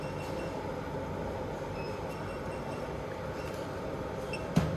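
A steady mechanical hum with a hiss, like a running motor or fan, and one sharp knock near the end.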